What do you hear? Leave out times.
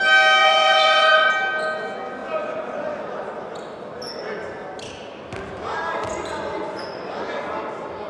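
Basketball arena crowd noise with a ball bouncing on the hardwood court during free throws.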